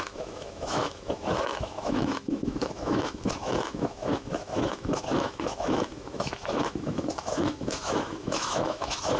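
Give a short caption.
Close-miked biting and chewing of crunchy white ice, a dense run of irregular crisp crunches.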